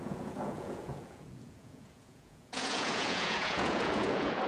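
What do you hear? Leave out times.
Thunder from close lightning strikes.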